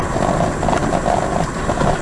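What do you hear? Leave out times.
Loud, steady engine and road noise of a vehicle driving, heard from inside its cab, with a constant thin whine.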